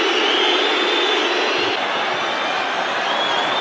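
Football stadium crowd, a steady roar from the stands.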